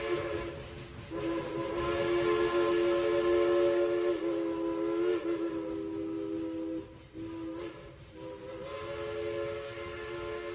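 A steam locomotive's whistle blowing long blasts, sounding several notes at once over a hiss of steam. The blasts are broken by short gaps about half a second in and around six and a half to seven and a half seconds in, and the pitch wavers briefly in the middle blast.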